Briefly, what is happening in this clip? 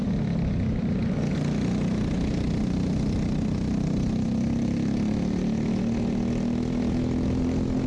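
Loud onboard sound of a cadet racing kart's Briggs & Stratton LO206 single-cylinder four-stroke engine at racing speed.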